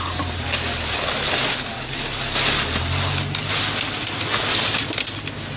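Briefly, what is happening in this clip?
Leaves rustling and twigs snapping as an elephant calf pushes through dense bush.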